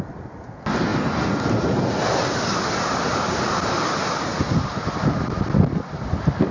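High-speed electric train passing at speed close by: a loud steady rush of wheels and air that starts abruptly about a second in. Gusting wind buffets the microphone throughout, strongest near the end.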